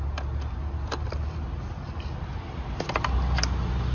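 Plastic wiring connectors being unplugged from a Honda Insight's ignition coils with pliers: a few sharp clicks and clacks, with a quick cluster about three seconds in. Underneath is a low rumble that grows louder near the end.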